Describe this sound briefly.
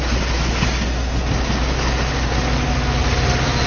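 Metra commuter train passing close by: a steady rumble and clatter of the bilevel coaches' wheels on the rails.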